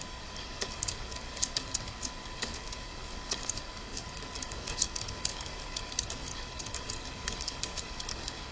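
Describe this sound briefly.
Typing on a computer keyboard: a run of irregular key clicks.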